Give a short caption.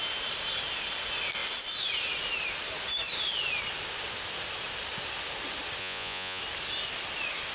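Steady rushing of a distant waterfall through forest.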